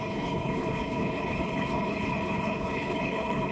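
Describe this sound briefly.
Engine of a motorboat running at a steady speed, a constant multi-toned drone.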